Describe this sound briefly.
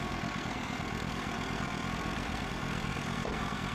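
Woodland Mills HM126 band sawmill's gas engine running at full throttle with the band blade driven.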